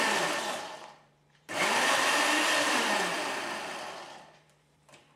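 Electric mixer grinder running in two short pulses on cooked spinach and potato, each burst of the motor dying away as it winds down, pulsed so the paste stays coarse rather than fine. A few light knocks near the end.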